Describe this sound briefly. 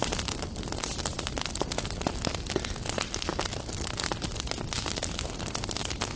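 Log fire burning in a fireplace, crackling: many irregular sharp pops and snaps of varying loudness over a steady soft hiss.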